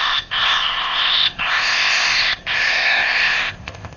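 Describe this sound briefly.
Baby cockatiel chick giving raspy food-begging calls while being hand-fed formula.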